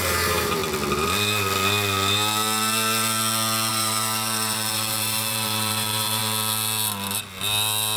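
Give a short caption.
Mini quad's small engine running as it is ridden.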